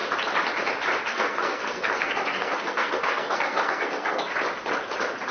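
Audience applauding: many hands clapping in a dense, even patter that dies away near the end.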